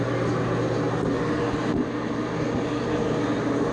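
A steady low hum, with two short knocks about one and two seconds in.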